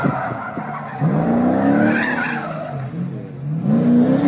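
Car engine revving up twice, rising in pitch each time, with a short screech of tyres around two seconds in.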